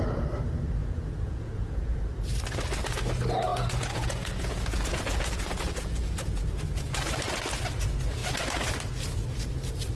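A monster's low, throaty cooing growl over a steady low rumble, with a short warbling call about three and a half seconds in and many sharp clicks.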